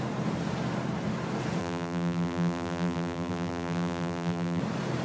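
Powerboat running steadily underway: a constant low engine hum under a rush of wind and water.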